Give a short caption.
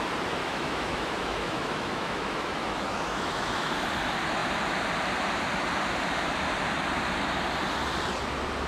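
Rushing water of a river or waterfall: a steady, even hiss.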